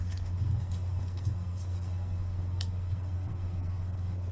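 Steady low hum, with a few faint, scattered clicks.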